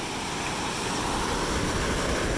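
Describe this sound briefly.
Ocean surf washing onto a beach.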